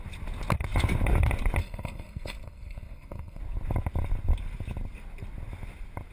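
Small sailing dinghy changing tack with the boom swinging across. A sharp knock comes about half a second in, then a run of knocks and rattles from the boom, mainsheet and hull fittings, over the wash of water along the hull and wind on the microphone.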